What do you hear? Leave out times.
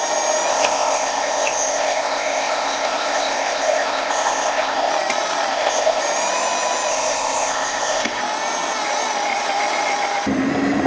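Bajaj food processor motor running steadily with a whine, kneading wheat-flour (atta) dough in its bowl.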